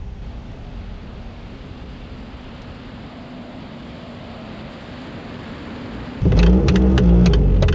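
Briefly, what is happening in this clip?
Steady rushing airflow noise of a glider in flight.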